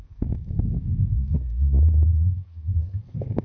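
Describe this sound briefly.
Wind buffeting the microphone on an open beach: a low rumble that rises and falls in gusts, with scattered faint clicks.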